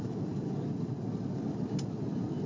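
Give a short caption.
Steady low cabin rumble inside an Airbus A330 airliner as it taxis, with the engines at low taxi power and the ground roll going on; the level stays even, with no build-up of takeoff thrust.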